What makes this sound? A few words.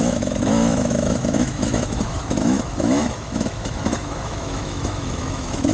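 motorcycle engine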